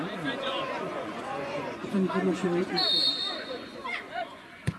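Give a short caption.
Players calling and shouting on an outdoor football pitch.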